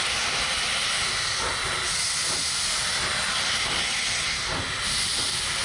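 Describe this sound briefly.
Narrow-gauge steam locomotives hissing.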